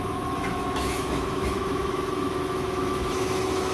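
A motor running steadily, humming at a constant pitch, with a couple of light clatters about a second in.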